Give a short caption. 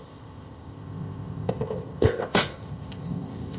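Philips air fryer drawer and basket being pulled out and set down.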